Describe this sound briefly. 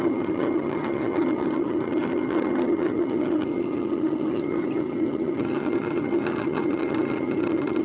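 Cabin noise of a GOL Boeing 737's jet engines at climb power just after takeoff. It is a steady, low rushing drone with a thin, faint high whine running through it.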